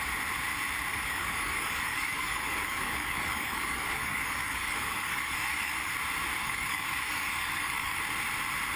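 Steady, loud rush of wind over a helmet-mounted camera's microphone during a BASE jumper's flight over the mountainside.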